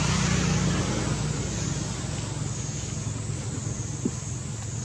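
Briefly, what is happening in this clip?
A motor vehicle passing.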